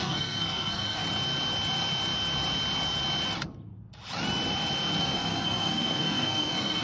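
Cordless drill driving a 24-to-1 gear-reduction crank on a trailer's square tongue jack, running steadily with a thin high whine as it winds the jack to lift the trailer tongue. It stops for about half a second near the middle, then starts again.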